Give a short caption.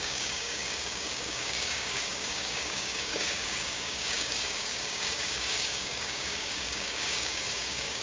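Chicken pieces sizzling in oil in a stainless steel frying pan, a steady hiss, with occasional light clicks and scrapes as tongs turn the meat.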